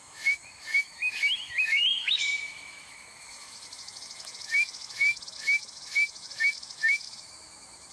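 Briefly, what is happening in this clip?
Kaka parrot calling with a mix of whistles and chirps.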